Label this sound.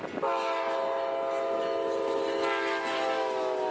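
passenger train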